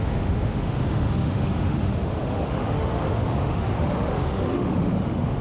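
Heavy surf breaking and churning over a rocky shore, a steady rushing wash of waves.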